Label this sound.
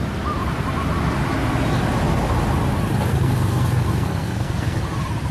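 engine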